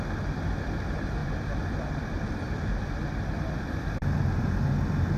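A vehicle engine idling with a steady low rumble. It cuts out for an instant about three and a half seconds in and comes back a little louder.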